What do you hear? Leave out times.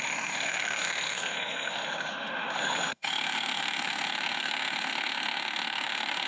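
Tractor's diesel engine running steadily as the tractor is driven with its front wheels lifted off the ground.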